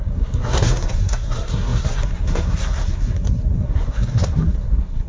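Steady low rumble of wind on the microphone, with several brief splashes as a hooked tarpon thrashes at the surface beside the boat.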